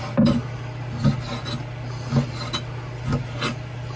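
Chef's knife cutting squid into rings on a wooden cutting board: several short knocks of the blade on the board at uneven intervals. A low steady hum lies underneath.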